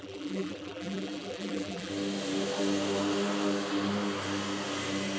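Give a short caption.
Scag Cheetah zero-turn commercial mower cutting grass, its engine giving a steady droning hum with the rush of the cutting deck.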